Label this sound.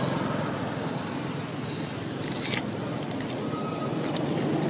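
ambience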